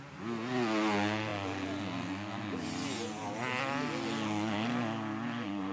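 Several 250cc motocross bikes racing past, their engines revving up and down in pitch as the riders work the throttle through a corner. The sound swells about half a second in.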